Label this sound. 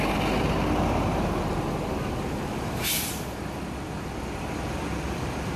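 bus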